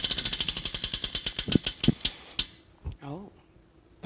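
Tabletop prize wheel spinning down, its pointer ticking rapidly against the pegs around the rim: about a dozen clicks a second at first, slowing and stopping about two and a half seconds in. A brief faint voice sound follows.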